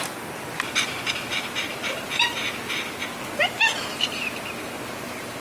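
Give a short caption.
Brother P-touch label maker printing a label.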